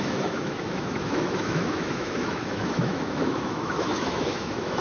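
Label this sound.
waves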